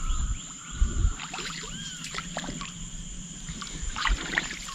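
Water sloshing and splashing, with dull knocks at the start and again about a second in.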